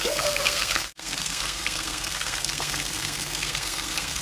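Breaded chicken drumsticks deep-frying in hot oil: a steady sizzle with fine crackling. The sound cuts out for an instant about a second in.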